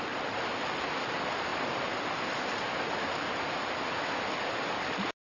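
River water running over rocks: a steady, even rushing wash that stops abruptly near the end.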